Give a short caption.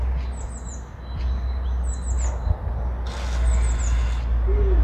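Garden birdsong.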